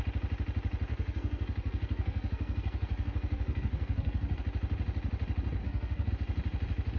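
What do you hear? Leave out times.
Steady low rumble of a car, heard from inside it.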